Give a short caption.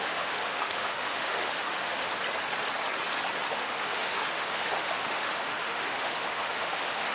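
Running water flowing steadily as an even rushing, with faint scattered drips and splashes.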